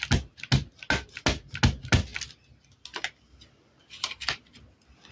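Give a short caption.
Solvent ink pad (StazOn) dabbed repeatedly onto a stamp to re-ink it.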